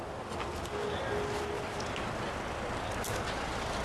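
Parking-lot traffic ambience: a steady low rumble of passing and idling cars, with a few faint footstep ticks.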